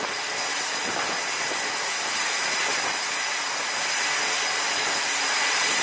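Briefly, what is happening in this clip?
Steady roar of noise on an aircraft carrier's flight deck.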